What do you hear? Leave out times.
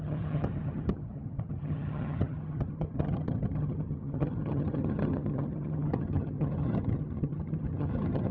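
Aerial fireworks bursting in a dense, continuous barrage: many sharp bangs in quick succession over a steady rumble.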